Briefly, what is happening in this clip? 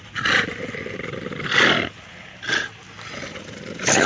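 Two bulldogs growling in play as they tug-of-war over a toy.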